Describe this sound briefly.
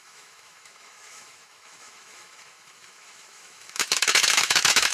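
Magnus 'Luxury Cruise' firework fountain.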